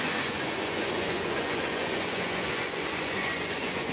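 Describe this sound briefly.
Freight train cars rolling past: a steady, loud noise of steel wheels running on the rails.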